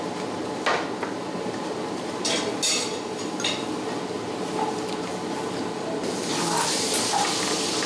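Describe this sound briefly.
A few clinks of a metal spoon against ceramic bowls.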